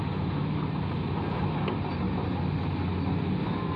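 Heavy diesel engines of Kobelco excavators running steadily under work, a continuous low drone.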